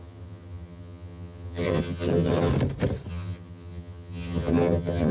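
Cardboard box being handled: two bouts of scraping, rustling and knocking as it is opened and turned over, one about one and a half seconds in and one near the end.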